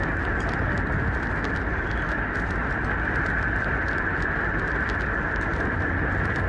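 Puppy suckling at its mother's teat, a run of small wet clicks and smacks, over a steady high-pitched background hiss.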